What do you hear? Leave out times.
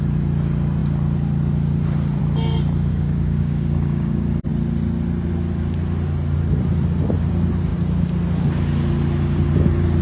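Maserati MC20 Cielo's twin-turbo V6 idling steadily, with an even low hum.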